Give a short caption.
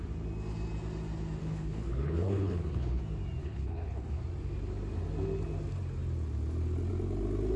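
Ford Sierra Sapphire's engine revved hard several times as the car pulls away, its pitch rising and falling with each rev.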